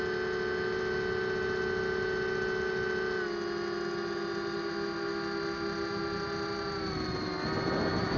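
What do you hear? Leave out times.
Blade 200QX quadcopter's brushless motors and propellers whining steadily, heard from the onboard camera.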